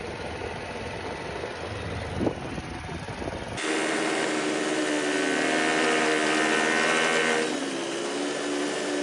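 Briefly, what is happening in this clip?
A vehicle being driven slowly: low rumble and wind on the microphone.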